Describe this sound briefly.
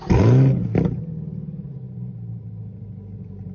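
A 2023 Chevrolet C8 Corvette Stingray's 6.2-litre LT2 V8, fitted with an AWE Track cat-back exhaust, warm-starting: the starter cranks briefly.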